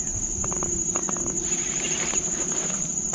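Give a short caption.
Insects trilling steadily at a high pitch.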